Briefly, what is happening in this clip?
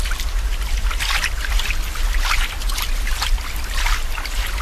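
Water trickling and bubbling, with many small irregular splashes and drips over a steady low hum.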